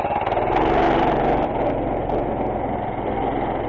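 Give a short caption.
Harbor Freight Predator 212cc single-cylinder engine on a go-kart running at idle.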